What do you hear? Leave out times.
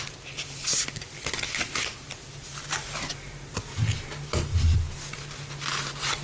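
Tarot cards being shuffled by hand and dealt onto a wooden tabletop.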